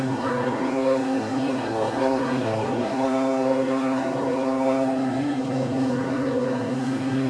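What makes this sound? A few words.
ship horn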